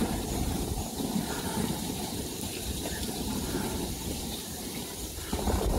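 Wind gusting across the microphone at a grill: a low, uneven rumble with a faint steady hiss above it.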